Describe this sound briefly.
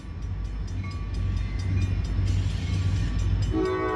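Diesel locomotive's air horn sounding the grade-crossing signal (long, long, short, long) as a freight train approaches, over the steady low rumble of its engines.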